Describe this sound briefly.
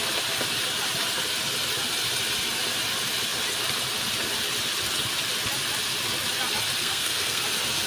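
Vegetables sizzling in an iron wok over a wood fire: a steady hiss, with a few faint clicks.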